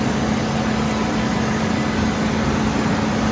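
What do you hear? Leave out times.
Horizontal hydraulic baler running.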